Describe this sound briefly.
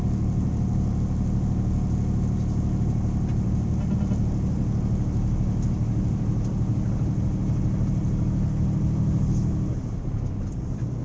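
A truck engine running steadily at road speed, heard from inside the cab as a low, even drone.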